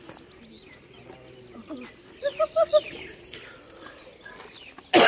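A short, sudden, very loud blast from an Asian elephant about four and a half seconds in, after a few faint short calls.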